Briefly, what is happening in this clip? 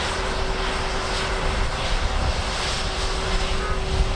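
Airbus A320's IAE V2500 turbofans running at taxi power as the airliner taxis and turns close by: a steady jet rush and whine.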